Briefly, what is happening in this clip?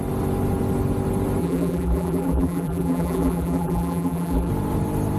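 Motorcycle engine running at a steady cruise.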